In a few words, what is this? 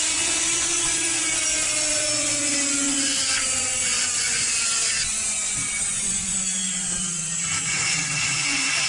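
electric motor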